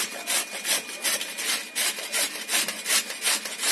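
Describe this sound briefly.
Radish being grated on a hand grater.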